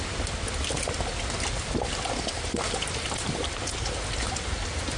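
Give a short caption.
Steady rain, with scattered drops tapping on a camping tarp.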